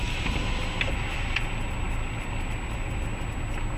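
Steady low hum inside a stopped car with its engine idling, with a few light clicks in the first two seconds.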